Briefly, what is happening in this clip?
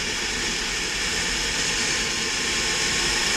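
Racing kart engine running continuously at speed during a lap, with a steady hiss of wind over the onboard microphone.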